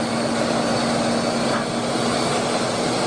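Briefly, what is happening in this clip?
Hino FM350TH tractor unit's diesel engine running steadily under load while hauling a semitrailer with an excavator crawler track, growing louder as the truck approaches and passes close by, with tyre and road noise.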